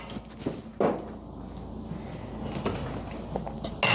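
Hammer blows on the front output yoke of a New Process 241C transfer case, driving it off its shaft. There is a sharp ringing metal strike about a second in, then light clinks and handling noise, and two more strikes near the end.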